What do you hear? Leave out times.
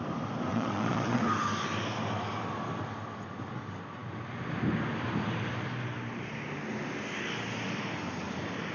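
Road traffic passing close by: cars, motorcycles and trucks go by one after another, each swelling and fading.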